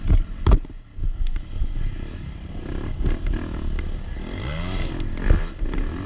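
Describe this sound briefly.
KTM 250 SX two-stroke dirt bike engine revving up and down over and over while racing, with rattling and clatter from the bike.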